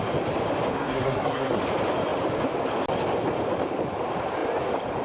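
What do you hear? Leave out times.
Steam-hauled passenger train running along, heard from an open carriage window: a steady rush of wheels on rails and wind.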